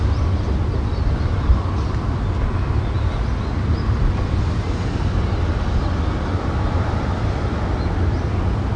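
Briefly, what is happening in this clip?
Outdoor harbour ambience: a steady low rumble.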